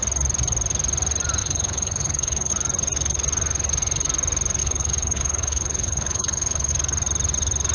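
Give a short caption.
A steady high-pitched insect trill that does not break, over a low steady rumble, with a few faint short trills and chirps here and there.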